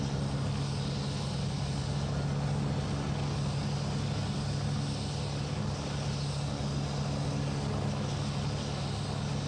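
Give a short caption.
Helicopter running on the ground with its turbine engines whining and main rotor turning steadily; the sound holds at a constant level throughout, with no spool-up or lift-off.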